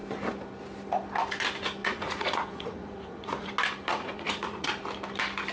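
Hard eyeglass cases clattering and clicking as they are handled in and out of a cloth bag and snapped open: a string of irregular knocks and snaps over a low steady hum.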